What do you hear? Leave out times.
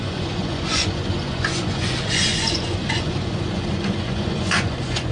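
Kitchen clatter: pots, pans, metal trays and utensils knocked, set down and handled in irregular bursts, over a steady low hum.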